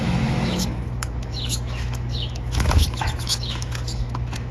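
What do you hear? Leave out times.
A flock of pine siskins calling, with many short, high chirps and twitters scattered throughout over a steady low hum.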